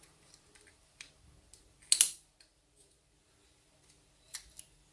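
Small metallic clicks and scrapes of a mortise lock cylinder being worked with a shim and a plastic plug follower. One sharper click about two seconds in, and a couple more light ones near the end.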